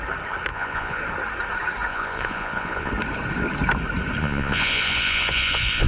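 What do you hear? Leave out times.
Scuba diver's regulator breathing underwater.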